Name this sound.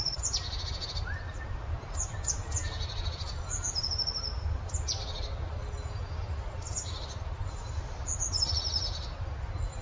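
bird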